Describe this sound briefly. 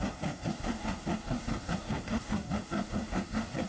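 Stanier 8F 2-8-0 steam locomotive working hard with a train.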